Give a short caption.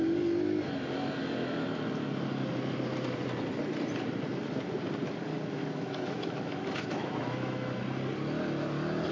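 A 115cc single-cylinder four-stroke engine of an Aveta Ranger Cub Cross 115 motorcycle running under way.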